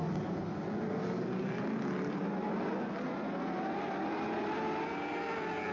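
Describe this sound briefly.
A pack of winged Lightning Sprint cars racing together, several engines running at once with their notes wavering up and down.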